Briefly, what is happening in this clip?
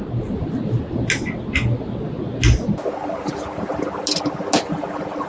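Handling noise on a take-down recurve bow riser.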